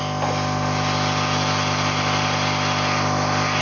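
Hot air soldering station blowing a steady hiss of hot air from its nozzle onto a CPU socket pin, heating the solder so the pin can be pushed into place.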